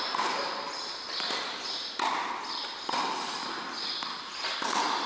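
Tennis balls being struck and bouncing in an indoor tennis hall: four sharp knocks, irregularly spaced, each ringing on in the hall's echo, over a steady background hiss.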